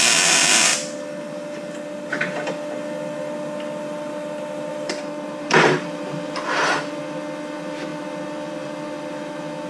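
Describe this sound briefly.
PrimeWeld Mig180 MIG welding arc.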